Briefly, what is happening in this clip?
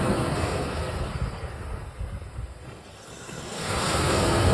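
Small waves breaking and washing up a sandy beach.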